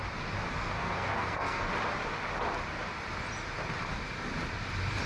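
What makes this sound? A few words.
engine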